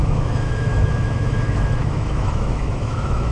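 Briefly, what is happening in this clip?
Engine of a 1978 GMC motorhome, an Oldsmobile V8, running steadily as the vehicle is driven slowly, heard from inside the cab as a low drone.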